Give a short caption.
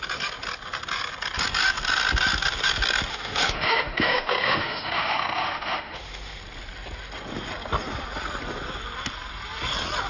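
Axial Capra 1.9 RC trail buggy crawling over rough ground: its electric motor and gear drivetrain running with tyres scraping over rock and dirt, and a few sharp knocks.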